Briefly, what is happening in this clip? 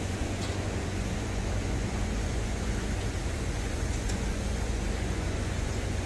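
Heavy machinery at a hydraulic sugarcane unloading platform running with a steady low hum.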